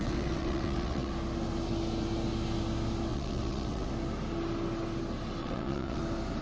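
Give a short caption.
A Dynapac road roller's diesel engine running steadily: a constant hum over a low rumble, breaking off briefly a couple of times.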